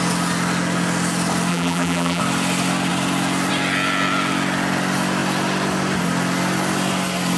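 Car engine held at steady high revs during a burnout, the rear tyres spinning and smoking, with a steady hiss over the engine note.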